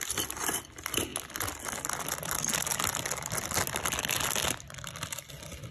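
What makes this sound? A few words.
plastic bag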